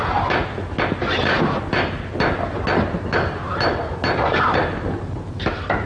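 Several shoemakers' hammers knocking on shoes, irregular strokes about two or three a second, some with a brief metallic ring.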